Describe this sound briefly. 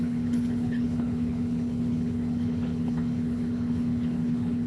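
Steady drone of a vehicle on the move, with scattered sharp ticks and clicks throughout.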